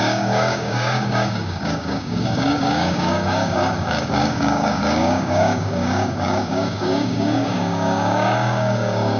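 Chevrolet short-box pickup's engine revving hard during a burnout, its pitch rising and falling again and again, over the noisy hiss of the rear tyres spinning on the pavement.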